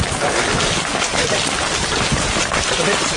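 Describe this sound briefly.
Footsteps on rocky ground with irregular knocks and scuffs from the handheld camera as it is carried along. Indistinct voices sound faintly in the background.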